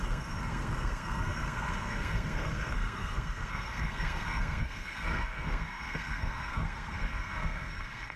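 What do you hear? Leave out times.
Helicopter in flight: steady rotor and turbine noise with a thin high whine, and heavy wind buffeting on the microphone.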